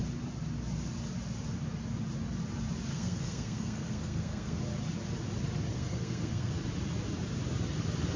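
Steady low rumble of a running engine, growing a little louder near the end.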